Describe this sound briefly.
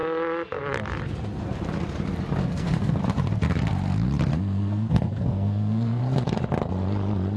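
Rally cars passing flat out one after another, their engines revving hard through quick gear changes, with sharp cracks in between. One car's engine climbs steadily in pitch.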